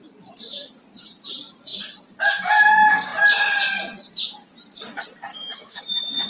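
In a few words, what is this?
bulbul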